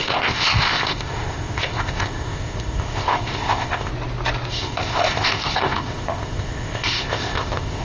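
Hard plastic parts of a Revell space shuttle orbiter kit clicking and knocking as the freshly glued payload bay is worked loose. A quick flurry of clicks comes at first, then scattered small clicks, and one sharp snap near the end.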